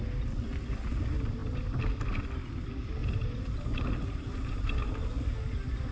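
Mountain bike riding on a dirt singletrack, heard from a camera on the bike or rider: a steady rumble of wind on the microphone over tyre noise on dirt and leaves, with a few short rattles of the bike over bumps.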